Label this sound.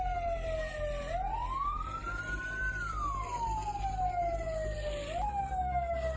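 siren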